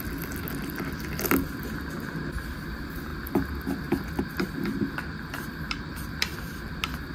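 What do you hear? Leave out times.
Utensils and a food container being handled.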